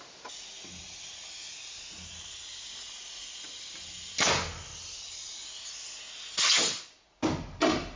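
Pneumatic framing nailer driving nails into the wooden roof framing, over a steady hiss: two sharp shots, the second and loudest about six and a half seconds in, then a quick run of about five more near the end.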